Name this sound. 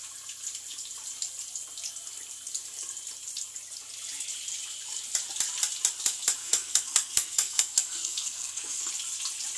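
water tap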